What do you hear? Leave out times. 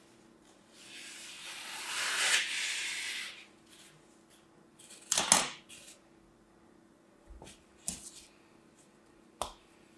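Dry green floral foam being cut and rubbed by hand, a gritty rasping in three long stretches.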